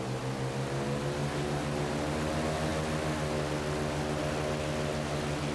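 Hovercraft engine and propeller running steadily at speed, its pitch rising a little toward the middle and easing back slightly.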